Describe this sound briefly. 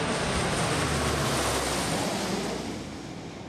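McDonnell Douglas F-4EJ Kai Phantom's twin J79 turbojets passing low overhead with the landing gear down.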